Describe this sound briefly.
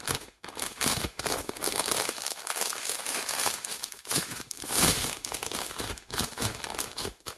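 Clear plastic zip bag crinkling and rustling as hands handle it and pull green slime out of it: dense, irregular crackling with a few short pauses.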